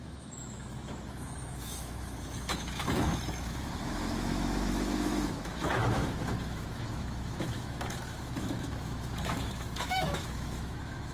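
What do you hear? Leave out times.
Mack MR side-loader garbage truck's diesel engine running as the truck creeps up the street and stops at the carts, growing louder as it comes closer. Several sharp air-brake hisses and knocks are heard along the way.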